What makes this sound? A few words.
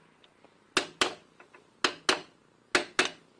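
mallet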